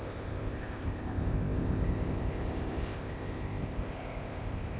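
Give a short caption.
Honda sport motorcycle's engine running steadily at a low pitch while riding, under a constant rush of wind and road noise.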